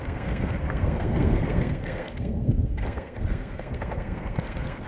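Wind buffeting the microphone, with a rough rumble of tyres rolling over a gravel and dirt road.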